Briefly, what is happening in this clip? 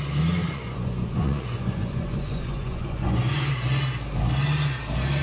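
Duramax diesel pickup engine revving in short bursts, pitch rising and falling several times as the truck works through rough ground.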